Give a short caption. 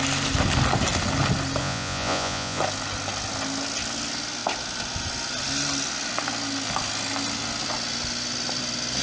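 1992 Suzuki VDD51T mini truck's 657cc three-cylinder gas engine running, its revs rising and falling, with scattered knocks and rattles.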